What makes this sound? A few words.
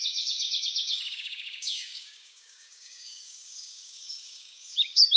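bird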